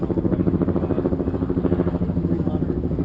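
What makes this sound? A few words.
engine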